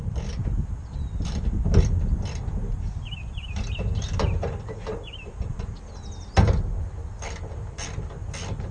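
Irregular metal clicks and clanks of a hand tool working fasteners on the sheet-metal hood and radiator surround of an Allis-Chalmers D17 tractor, with one louder clank about two-thirds of the way in. Wind rumbles on the microphone throughout.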